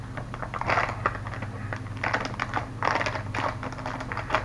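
Plastic snack bag of peanuts being handled, crinkling quietly in short bursts with small clicks.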